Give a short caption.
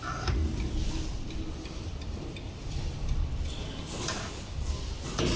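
Manual belt finger-punching machine worked by hand: irregular metal clunks and knocks as its lever and clamp bar are moved.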